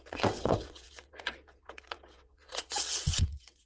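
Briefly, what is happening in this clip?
Rubber balloon filled with clay being handled close up.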